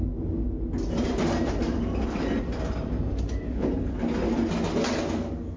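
Schindler hydraulic elevator car travelling with its doors shut: a steady low machine hum, with a noisy stretch of clicks and rattling from about half a second in until near the end.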